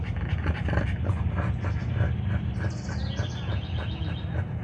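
A dog panting in a quick, even rhythm of short breaths.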